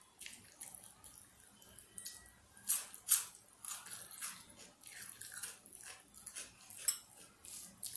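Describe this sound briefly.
Fingers mixing and squeezing rice with curry on a plate: quiet, wet, sticky clicks and squishes in quick irregular succession.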